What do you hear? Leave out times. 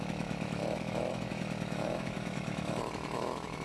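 Bullet Train 66/80cc two-stroke motorized-bicycle engine running steadily, just started with its electric starter.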